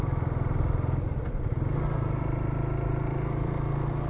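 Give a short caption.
Suzuki GSX-S150's single-cylinder engine idling steadily, an even low pulsing with no revving.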